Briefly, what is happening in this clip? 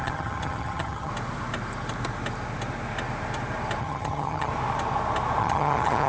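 Road vehicles passing.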